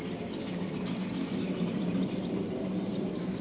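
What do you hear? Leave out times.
Steady low mechanical rumble from a running motor or engine, holding an even pitch throughout.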